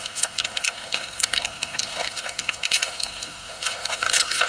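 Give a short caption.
Irregular clicks, taps and scrapes of screwdrivers against the plastic of a Nissan Leaf LED headlight as its lens is pried off the housing against tough, stringy sealant.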